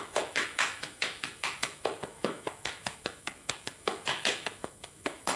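Body percussion: hands slapping the chest and hips in a quick, uneven rhythm of about four to five sharp slaps a second.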